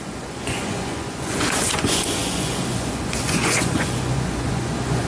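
Pages of a thick book being turned close to a microphone: a few short papery rustles, the strongest about three and a half seconds in.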